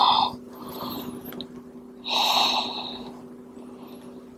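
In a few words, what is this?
breathing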